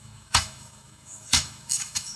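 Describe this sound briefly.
The blunt back of a hatchet striking a head of cabbage on a concrete tabletop.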